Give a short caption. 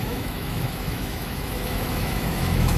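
Cars driving over a level crossing just after the gates lift.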